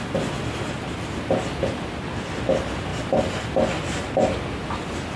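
Dry-erase marker writing on a whiteboard: faint, short squeaks and taps of the tip as each stroke is made, a few slightly louder about three and a half to four and a half seconds in.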